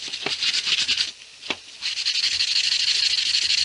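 Hand sanding the inside curve of a laminated pine tray with sandpaper: faint, fast rasping strokes that stop for a moment about a second in, with a light tap, then carry on.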